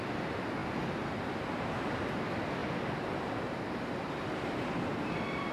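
Steady, even rushing noise of a truck assembly plant floor, with a faint high whine shortly before it drops away near the end.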